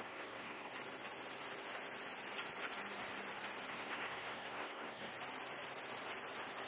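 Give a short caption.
A steady, high buzzing chorus of cicadas that runs on without a break.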